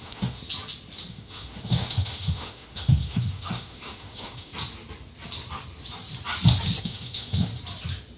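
A German shepherd and a dachshund play-fighting, growling and snarling in several short bursts. Through it come sharp clicks of claws scrabbling and jaws snapping on a laminate floor.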